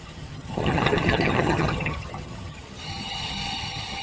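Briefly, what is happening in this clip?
Underwater scuba breathing through a regulator.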